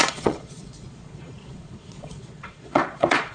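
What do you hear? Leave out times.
A small cardboard watch box handled on a tabletop: a few sharp taps and knocks.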